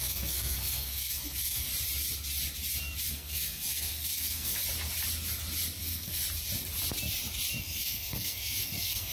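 Cicadas buzzing in a steady pulsing chorus, about four to five pulses a second, over a low rumble, with a few faint clicks in the second half.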